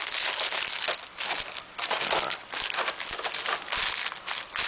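Clear plastic bag of silk scarves crinkling and crackling as it is handled and pressed into a plastic box tray, an irregular run of crackles with a few sharper ones.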